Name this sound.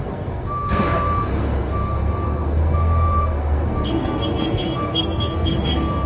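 reversing alarm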